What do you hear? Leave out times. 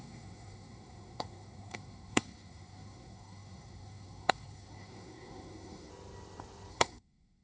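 Sharp pops of a softball smacking into leather fielding gloves as two pitchers play short-range catch, over a faint steady hum.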